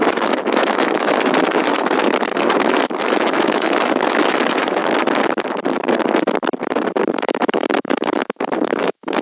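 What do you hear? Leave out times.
Wind buffeting the microphone on a ship's open deck: a loud, rushing noise that surges and drops from moment to moment.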